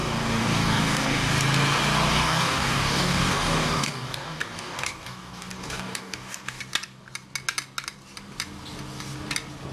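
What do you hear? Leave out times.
Plastic housings of a projector's optical block clicking and knocking as they are handled and scrubbed with a paintbrush in water.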